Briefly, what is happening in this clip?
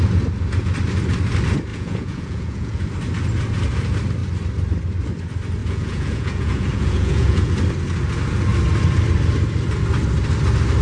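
Freight train cars rolling past at speed.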